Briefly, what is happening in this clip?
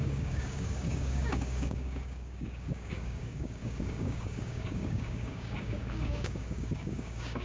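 Open-sided safari ride truck driving along a forest road.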